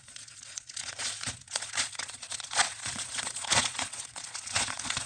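Packaging crinkling and rustling as it is handled and opened, an irregular run of crackles with several louder rustles.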